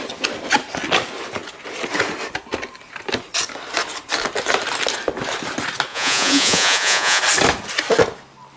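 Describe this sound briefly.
Cardboard speaker box opened and a polystyrene foam packing insert pulled out and handled, with rubbing and scraping of the foam and card and a string of knocks and clicks.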